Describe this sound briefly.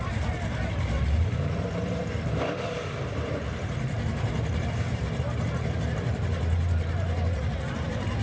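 Car engine revving repeatedly, its pitch climbing and dropping several times.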